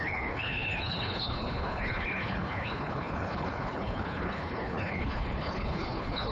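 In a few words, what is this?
bird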